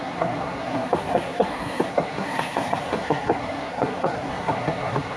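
Great spotted woodpecker pecking at a dead tree stump: a run of faint, sharp wooden taps at about four a second, unevenly spaced. It is foraging, not drumming.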